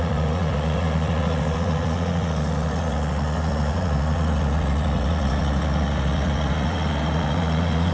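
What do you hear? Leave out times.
Heavy diesel engine of a snow-clearing earthmoving machine running steadily.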